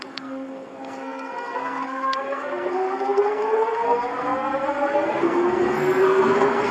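Mark I SkyTrain pulling away under its linear-induction-motor propulsion, a whine of several tones rising steadily in pitch and growing louder as the train gathers speed, over a steady lower hum.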